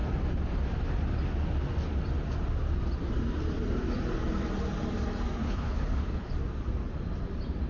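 Steady urban traffic rumble, with a vehicle engine hum swelling for a couple of seconds in the middle.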